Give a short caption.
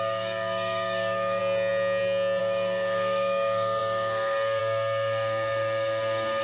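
Federal Signal Thunderbolt 1000T rotating outdoor warning siren sounding a steady wail during its monthly test, rising and falling in loudness as the horn turns.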